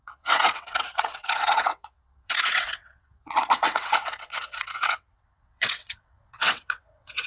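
Loose metal screws rattling and clinking as handfuls are scooped and dropped into plastic parts-organizer compartments, in several short bursts.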